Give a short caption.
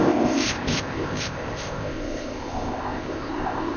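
Amtrak P42DC diesel locomotive arriving at a station platform.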